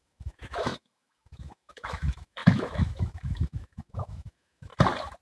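Water splashing and sloshing in several irregular bouts as a large northern pike thrashes at the surface.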